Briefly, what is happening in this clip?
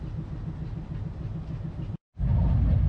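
Diesel locomotive of a passenger train running at close range: a steady low rumble.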